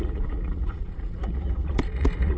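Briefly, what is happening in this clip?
Small boat's outboard motor running under way, a steady low rumble mixed with wind and water noise.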